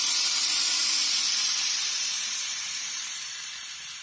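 Steady hiss of steam from the Black & Decker FSM1605 steam mop's jet, fading gradually as the steam dies away after the mop is switched off.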